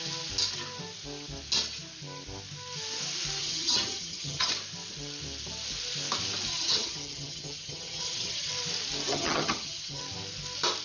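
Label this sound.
stir-frying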